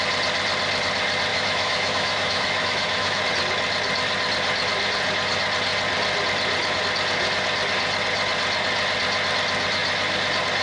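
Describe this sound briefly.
Massey Ferguson 1130 pulling tractor's diesel engine idling.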